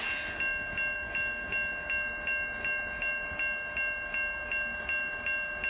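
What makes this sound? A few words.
crossing bell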